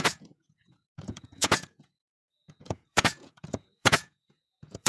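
Nail gun firing brads into small wooden blocks: about six sharp shots, roughly one a second, with lighter clicks and knocks between them as the tool is repositioned.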